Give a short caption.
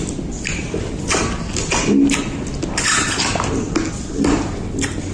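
Close-up eating mouth sounds.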